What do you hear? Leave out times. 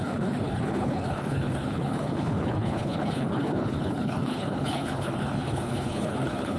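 JCB backhoe loader's diesel engine running under load while its backhoe arm digs and dumps wet clay.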